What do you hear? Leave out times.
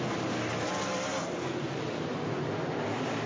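Several UMP dirt modified race cars' V8 engines running together on the dirt oval, a loud steady drone.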